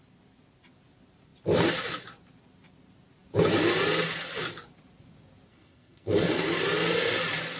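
Industrial sewing machine stitching in three short runs, each starting and stopping abruptly: a brief one of about half a second, then one of just over a second, then a longer one of nearly two seconds.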